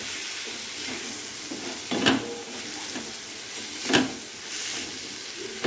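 Paneer and vegetable stuffing sizzling in a steel kadhai as it is stirred with a spatula, a steady frying hiss. Three sharp knocks of the spatula against the pan come about two seconds apart.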